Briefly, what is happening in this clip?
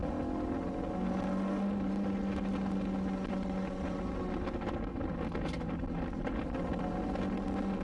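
Cabin sound of a 1986 Toyota MR2 MK1's mid-mounted 1.6 L 20-valve 4A-GE four-cylinder with individual throttle bodies, under way on a twisting downhill road. The engine's pitch rises and falls repeatedly as it revs up and eases off.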